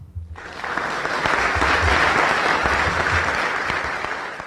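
Lecture audience applauding. The clapping starts about half a second in, swells over the next second, then tapers off near the end.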